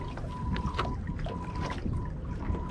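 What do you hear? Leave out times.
Wind and water noise around a small aluminum fishing boat, with scattered light knocks and clicks from movement in the boat.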